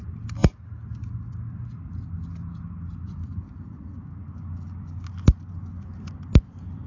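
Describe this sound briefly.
Utility lighter's igniter clicked again and again: about fifteen sharp single clicks at uneven intervals, over a steady low rumble of wind on the microphone.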